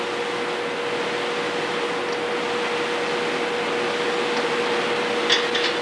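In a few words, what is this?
hum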